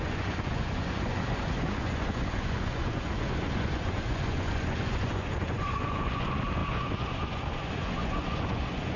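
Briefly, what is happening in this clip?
Onboard sound of a rental racing kart at speed: the kart's engine running hard under heavy wind buffeting on the camera.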